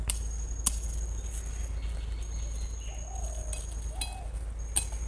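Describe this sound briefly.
A sickle blade chopping through plant stems and into soil, a handful of sharp separate cuts.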